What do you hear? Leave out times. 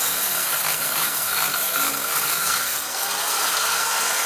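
Electric slide circular saw (PA SMS-190T) cutting at an angle through a thick wooden deck board.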